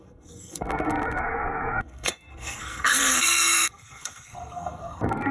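Short, hard-cut bursts of woodworking noise: the loudest is a saw cut lasting under a second near the middle, between stretches of softer hiss. Sharp single clicks fall between them.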